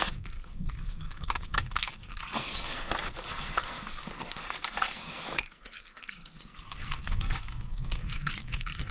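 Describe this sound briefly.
A dog chewing and crunching on chips, in irregular bouts with short pauses.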